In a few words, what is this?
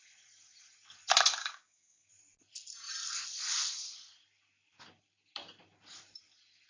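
frying oil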